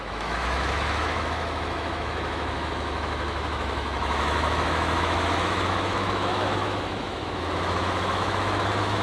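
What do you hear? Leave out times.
Diesel engine of a vintage forestry forwarder running steadily.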